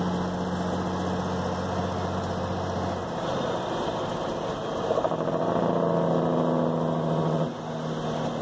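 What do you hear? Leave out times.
1964 Peterbilt 351's diesel engine running, heard from inside the cab on the road.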